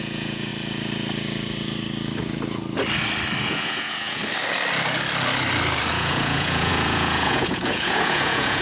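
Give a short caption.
Cordless reciprocating saw cutting through a car's windshield and roof pillars, over a small engine running steadily throughout.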